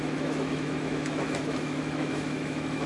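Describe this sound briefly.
Interior of a moving diesel railcar: a steady engine drone under the running noise of wheels on rail.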